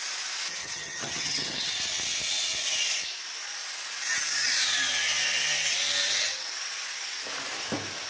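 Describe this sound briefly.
Small angle grinder with a thin stainless-steel cutting disc cutting through 16 mm thick steel plate, the motor's whine dipping and rising as the disc bites.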